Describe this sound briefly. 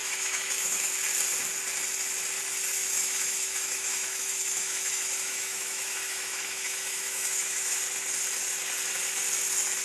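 Shielded metal arc (stick) welding arc of a 3/32-inch E6010 electrode on mild steel plate, run DCEP at about 70 amps from a Miller Dynasty: a steady crackling sizzle as a bead is laid, without a break.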